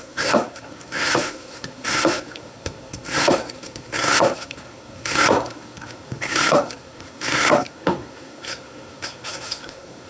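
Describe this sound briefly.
Chef's knife slicing an onion on a wooden cutting board.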